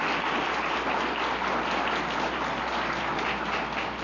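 Audience applause, many hands clapping, slowly dying down.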